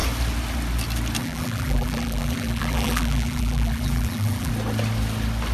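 Coaching launch's outboard motor running at a steady pace alongside a rowing shell, a low even hum over water and wind noise.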